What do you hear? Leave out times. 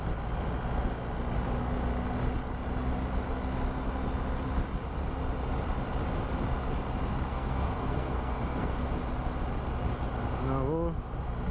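BMW R1250 GS Adventure's 1254 cc boxer twin running steadily at highway cruising speed, heard from the rider's seat under heavy wind rush.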